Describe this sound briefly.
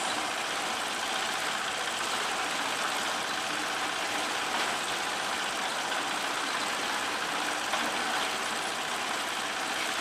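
Steady drone of heavy engines running at idle, an even, unbroken mix of machinery noise with no distinct clanks or horns.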